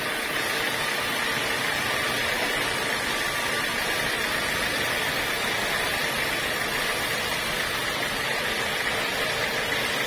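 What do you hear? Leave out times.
Band sawmill running steadily, its blade cutting through a block of teak.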